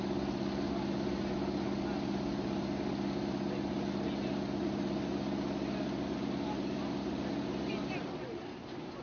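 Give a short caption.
Richpeace high-speed multi-head mixed chenille embroidery machine sewing.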